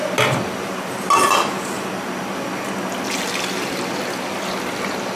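Soaking water poured off a steel pot of soaked dal into a steel bowl, a thin splashing stream. There are two short clinks of the steel vessels, about half a second and a second in.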